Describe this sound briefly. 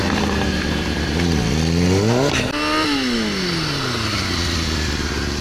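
Sport motorcycle engine revving during stunt riding.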